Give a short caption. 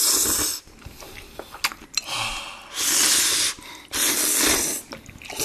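Close-miked slurping of flat pasta noodles: three long slurps, with quieter chewing sounds in between.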